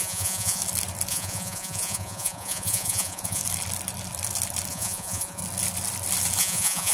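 Thin plastic packaging crinkling and crackling continuously as hands pull open a small clear bag.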